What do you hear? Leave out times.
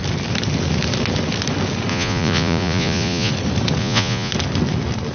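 Wood fire crackling, with a steady hiss and scattered sharp pops.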